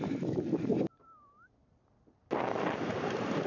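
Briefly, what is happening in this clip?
Mountain bikes riding on dirt and grass tracks, with riders' voices and outdoor noise, in several segments separated by sudden cuts to silence.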